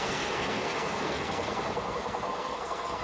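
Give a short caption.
WAP1 electric locomotive sounding its horn in two long blasts.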